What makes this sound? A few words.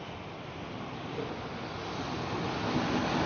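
freight train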